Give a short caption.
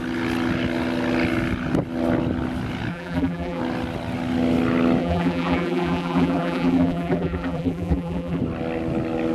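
Tow plane's piston engine and propeller running at takeoff power while aerotowing a glider into the climb.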